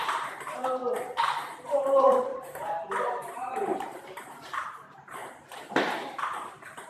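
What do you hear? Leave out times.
Table tennis balls clicking off paddles and tables, with several games being played at once, over background chatter from the players.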